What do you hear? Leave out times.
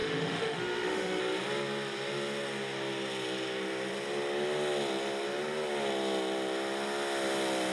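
Mini modified pulling tractor's engine running loud at high revs through a pull, its pitch holding nearly steady with slight wavering.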